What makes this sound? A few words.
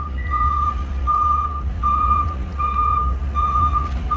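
reversing alarm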